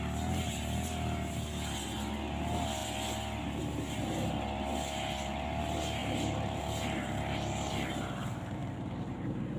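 Petrol brush cutter running steadily while cutting long grass; its engine note wavers slightly up and down.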